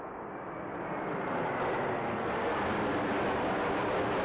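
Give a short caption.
A formation of jet fighters passing overhead.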